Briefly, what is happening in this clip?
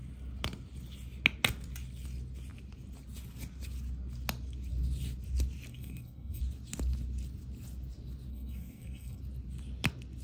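Brittle broken slate pieces crunching and crackling as fingers crush them into a mush.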